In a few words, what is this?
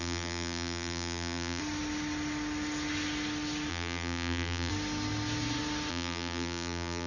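CNC router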